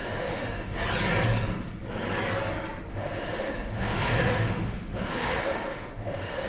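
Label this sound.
noise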